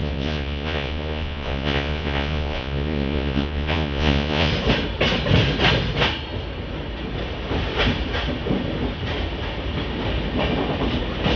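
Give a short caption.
Express passenger train running, heard from an open coach doorway: a steady rumble with the wheels clicking irregularly over rail joints.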